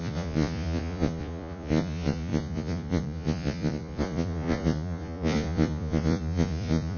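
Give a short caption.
Kerala vedikkettu temple-festival fireworks.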